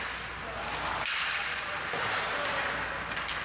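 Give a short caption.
Ice hockey play: skates scraping and carving on the ice and sticks clacking on the puck, with indistinct shouts from players.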